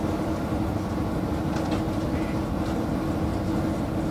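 Steady running noise of a passenger train in motion, heard from inside the carriage: a low rumble from the wheels on the rails under an unchanging hum.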